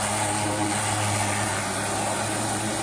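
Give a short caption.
High-pressure cleaner spraying a jet of water against brick: a steady hiss of the spray over the even hum of the machine's motor and pump.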